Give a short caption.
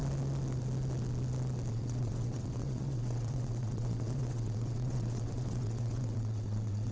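Radio-controlled model airplane's motor and propeller heard from a camera on the plane, with air rushing over the microphone.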